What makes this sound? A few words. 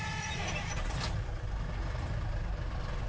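truck engine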